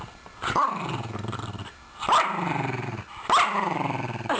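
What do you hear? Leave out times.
Yorkshire terrier growling over its ball, resource guarding.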